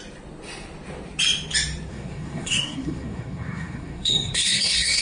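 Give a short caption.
Baby birds being hand-reared, calling in short high-pitched calls that come a few at a time.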